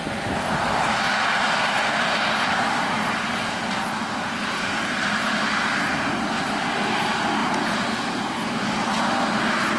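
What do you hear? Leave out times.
John Deere 6175R tractor's diesel engine running under load as it pulls a Krone Swadro rotary rake rowing up straw.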